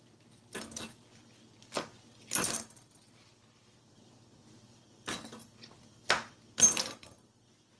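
Mustard greens being handled on a bamboo cutting board: about six short, crisp crackles and knocks, a second or so apart, as leaves and stems are sorted and laid down.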